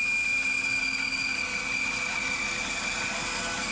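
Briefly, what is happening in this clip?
Laguna 14-inch bandsaw running, a steady high-pitched whine over an even motor hum.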